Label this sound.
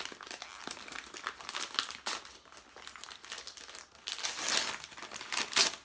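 wrapping paper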